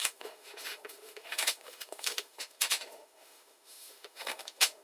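A sheet of card being folded in half and its crease worked: scattered crisp paper rustles and short scraping strokes, faint and irregular.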